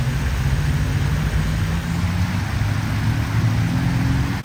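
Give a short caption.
Steady rushing of the Schiessentümpel cascade's water over the rocks.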